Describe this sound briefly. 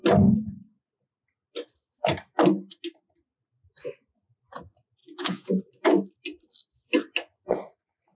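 Cardboard paper core being fitted into the take-up holder of a DTF printer: a scatter of short knocks and clicks.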